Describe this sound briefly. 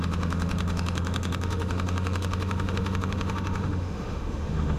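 Scania R520's V8 diesel engine running under load through an open, straight exhaust pipe, a rapid even rattle of exhaust pulses over a deep drone.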